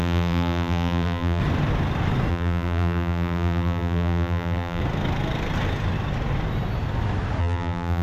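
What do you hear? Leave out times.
Steady road traffic noise, a continuous roar of passing vehicles with no single event standing out.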